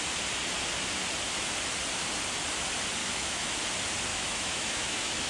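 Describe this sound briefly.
Steady rush of water pouring over a small dam's waterfall.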